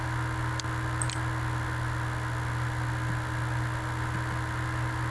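Steady electrical hum and hiss of the recording setup, with two faint short clicks about a second in.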